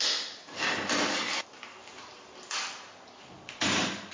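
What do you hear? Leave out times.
Knife cutting coot carcasses in half through the bone on a wooden cutting board: a long run of irregular chopping and cracking strokes with short pauses, the blade knocking on the wood.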